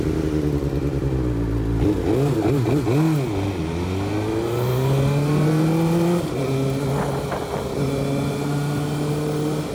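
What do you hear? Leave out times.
Suzuki GSX-R600 inline-four sport bike engine under way, revving up and falling back repeatedly as the rider works the throttle and gears.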